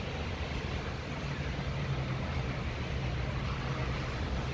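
Steady heavy rain falling, an even hiss with a low steady rumble underneath.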